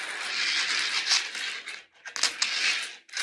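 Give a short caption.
Metal coins clinking and scraping against each other and a wooden tabletop as hands slide and sort a large pile of Turkish 1-lira and 50-kuruş coins, in bursts with short pauses.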